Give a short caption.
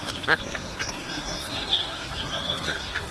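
Mallard ducklings peeping: short runs of rapid high-pitched peeps, again and again.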